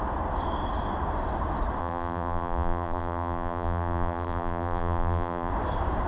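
Steady rumble of a distant approaching freight train of tank wagons hauled by a VL80S electric locomotive, with short high chirps repeating about three times a second from about half a second in.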